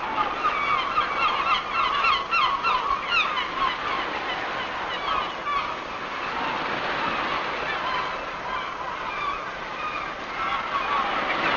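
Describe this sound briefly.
A flock of birds calling.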